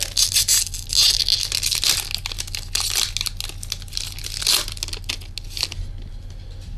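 Foil wrapper of a Pokémon card booster pack crinkled and torn open by hand: a run of crackling rips, sharpest about two and four and a half seconds in, then quieter rustling.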